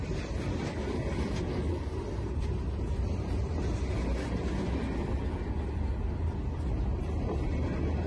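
Freight cars, tank cars and covered hoppers, rolling past: steel wheels on the rails making a steady, loud rolling noise.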